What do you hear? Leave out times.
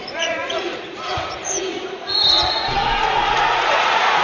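A basketball bouncing on a hardwood gym floor during play.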